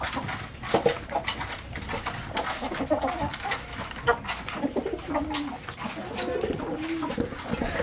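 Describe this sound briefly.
Domestic chickens clucking softly in short, low, bending calls while they feed, with scattered small clicks from pecking grain off the floor.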